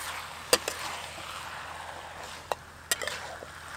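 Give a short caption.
Spice-coated chicken pieces sizzling as they stir-fry in a hot wok.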